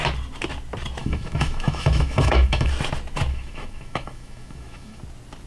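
Utility knife blade slitting the packing tape along the edge of a small cardboard box: a run of short scratching and scraping strokes, busiest around the middle and thinning out toward the end.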